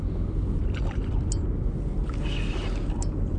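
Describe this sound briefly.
Steady low rumble of wind on the microphone, with a few faint clicks as the spinning rod and reel are handled.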